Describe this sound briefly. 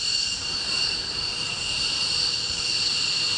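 F-15 Eagle fighter's jet engines running at taxi power, a steady high-pitched whine made of several shrill tones over a rushing noise.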